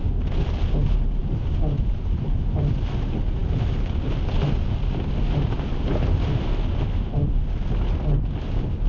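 Heavy rain beating on a moving car's windshield and body, heard from inside the cabin over a steady low rumble of road and wind noise while driving in a thunderstorm.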